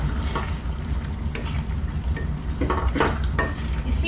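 Wooden spoon stirring chicken in a thick tomato sauce in an aluminium pot, with short scrapes and knocks against the pan that come quicker and louder near the end, over a steady low hum.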